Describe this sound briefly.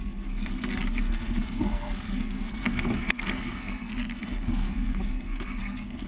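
Water rushing and splashing along the hull of a sailing yacht heeled in a stiff breeze, with wind buffeting the microphone and occasional knocks.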